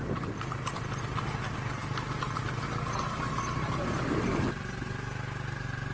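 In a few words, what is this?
motorcycle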